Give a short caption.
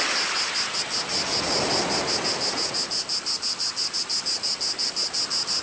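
Cicadas buzzing steadily in a shrill, rapidly pulsing drone.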